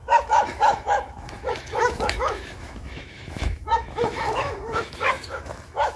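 A dog barking and yipping over and over in short, pitched calls.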